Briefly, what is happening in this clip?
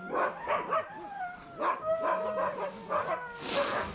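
A pack of sled huskies barking and yipping.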